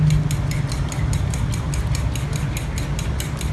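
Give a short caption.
Spoon beating batter in a small bowl: a rapid, even clinking of the spoon against the bowl, with a couple of sharper knocks.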